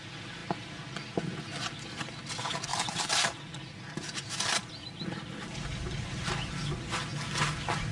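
Rustling and scraping of a folding egg-crate foam sit pad being pulled out of a backpack, with small clicks and two louder short scrapes about three and four and a half seconds in.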